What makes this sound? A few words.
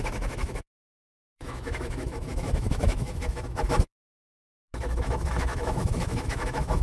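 marker pen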